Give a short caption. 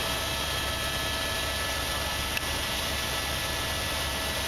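Helicopter cabin noise in flight: a steady engine and rotor drone with a constant high whine over it.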